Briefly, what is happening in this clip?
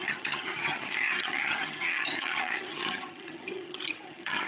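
Steel ladle stirring milk and sago pearls in a steel pot, scraping and clinking against the pot's sides and bottom, with a few small knocks.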